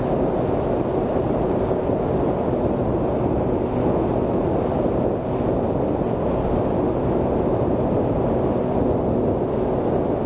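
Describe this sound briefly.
Steady wind rush on the microphone of a camera carried by a Bixler 3 foam RC plane in cruising flight. Under it is a faint, low, steady hum from the plane's brushless electric motor and 10x7 propeller.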